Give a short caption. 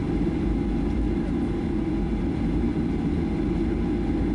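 Steady cabin noise of a Boeing 737-800 taxiing: a low rumble from its CFM56 engines at taxi power and the rolling of the airframe, with a faint steady whine above it.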